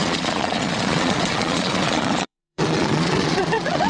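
Radial piston engine of a taxiing North American T-6 Texan trainer running steadily at idle, with other warbird engines around it. The sound cuts out to silence for a moment about two and a half seconds in, then the same steady engine noise resumes.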